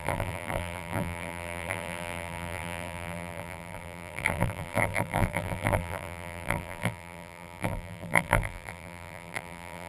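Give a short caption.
BMW F650GS Dakar's single-cylinder engine running steadily at low speed on a rough dirt track.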